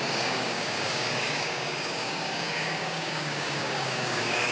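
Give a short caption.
Engines of several racing karts running at high revs as they pass, their pitch rising and falling.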